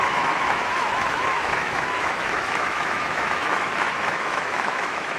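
Audience applause: steady, dense clapping from a large crowd, easing off slightly near the end, with a faint wavering tone running through it.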